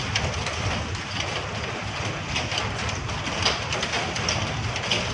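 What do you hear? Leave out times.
Low steady rumble with scattered light ticks of rain and small volcanic stones falling during the Taal eruption's ashfall.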